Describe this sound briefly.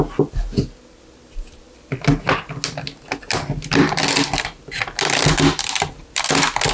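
LEGO bricks and Technic parts being pressed and snapped together by hand: a quick, irregular run of small plastic clicks and snaps.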